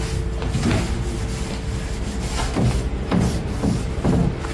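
Wooden drawer of a carved teak sideboard being slid and shut, giving a few knocks of wood on wood, the loudest a little past three seconds in.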